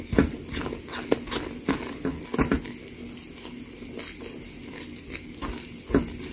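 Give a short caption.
Spatula stirring a flour and milk dough mixture in a stainless steel bowl: faint, irregular scrapes and soft taps.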